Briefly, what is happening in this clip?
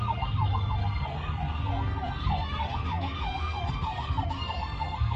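A siren in a fast yelp.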